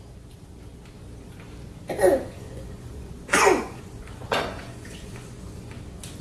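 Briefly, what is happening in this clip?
Cutlery and dishes clinking and scraping at a meal.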